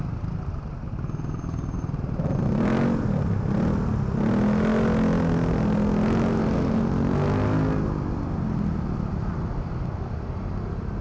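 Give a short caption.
Motorcycle engine running while riding through city street traffic, its note rising and falling with speed.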